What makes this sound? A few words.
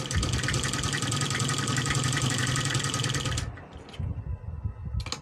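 sewing machine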